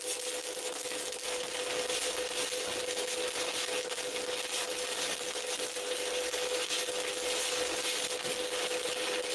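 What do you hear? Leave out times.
Stick (MMA) welding arc crackling steadily as a weld bead is run with a 2 mm electrode on a Kaiser NBC-250L inverter welder set to about 83 amps.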